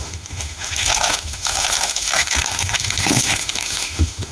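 Nylon-mesh crab trap being handled by hand: irregular rustling and crackling of the netting as a mud crab is worked out of the mesh, with a few sharper crackles scattered through.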